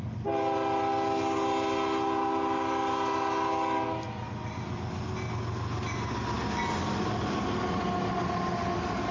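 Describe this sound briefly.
CSX diesel locomotive's multi-chime air horn sounding four long blasts as the train approaches, over the steady rumble of the diesel engine.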